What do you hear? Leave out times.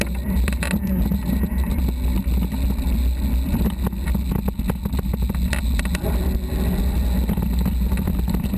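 Loud, steady low rumble and buffeting from a handlebar-mounted camera on a mountain bike riding over a rocky dirt trail.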